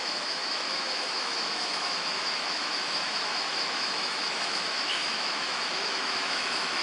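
Steady high-pitched drone of forest insects over an even background hiss. The sound cuts out completely for about half a second just after the start, then resumes unchanged.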